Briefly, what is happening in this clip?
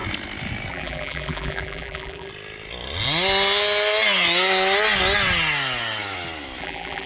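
Two-stroke chainsaw revving to full throttle in four spells and cutting, its pitch sagging briefly under load, and dropping back to a low idle in between.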